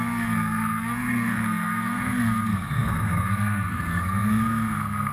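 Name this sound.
snowmobile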